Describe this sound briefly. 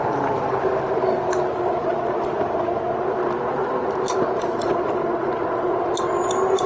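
2018 RadMini fat-tyre electric bike riding on a concrete sidewalk: a steady whine from the rolling bike, with scattered sharp ticks.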